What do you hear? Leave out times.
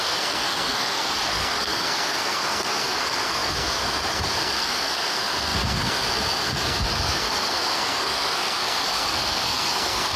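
Heavy rain falling steadily, a constant even hiss.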